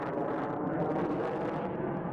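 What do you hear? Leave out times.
F-22 Raptor's twin jet engines in afterburner during a display pass: a loud, steady roar shot through with sharp crackles.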